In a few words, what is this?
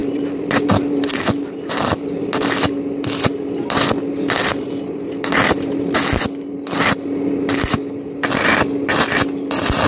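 welding arc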